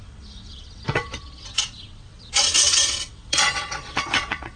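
Metal clinks and clanks of a homemade rebar lid lifter against a cast iron Dutch oven's wire bail and lid as the pot is set down and the lifter moved to the lid handle. There are several separate clinks, some with a brief metallic ring, and a longer rattling clatter about two and a half seconds in.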